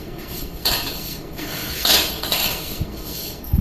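Large aluminium bowl knocking and scraping against the rim of a plastic bucket as pickle spice mix is tipped and pushed out of it. A few short rasping scrapes come about a second apart, with a dull knock near the end.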